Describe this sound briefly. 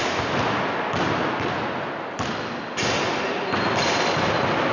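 Several basketballs bouncing on a wooden court floor in quick, irregular knocks, echoing around a large sports hall, with players' voices in the background.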